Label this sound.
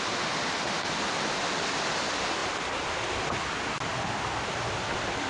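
rushing noise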